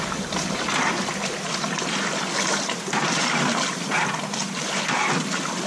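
Water rushing and splashing along the hull and wake of a sailing yacht under way, with a few louder splashes. Wind is faint.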